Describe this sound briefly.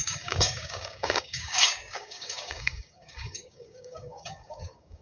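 Dry leaves and twigs crackling and rustling under someone moving through a durian orchard.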